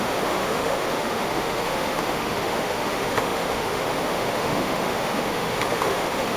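Steady outdoor wind noise, an even hiss like wind through grass and trees, with one faint tick about three and a half seconds in.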